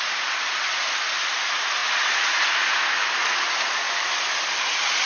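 Steady, even hiss with no distinct events in it.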